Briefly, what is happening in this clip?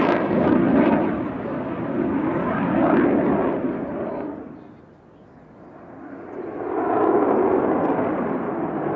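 Military display aircraft flying past low.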